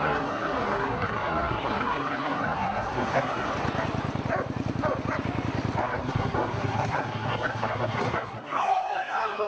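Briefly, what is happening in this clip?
A fast-wavering emergency siren over busy street noise.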